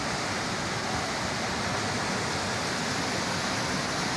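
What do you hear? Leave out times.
Muddy floodwater from a cloudburst rushing through the streets as a flash-flood torrent, a steady, unbroken rush of water.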